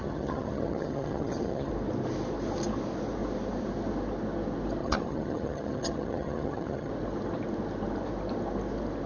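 Reef aquarium's water circulation: a steady wash of moving, trickling water with the low running of its pump. Two small clicks come about halfway through.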